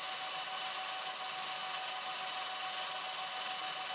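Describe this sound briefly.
8 mm film projector running steadily: an even mechanical whirr and hiss with a constant high whine that never changes.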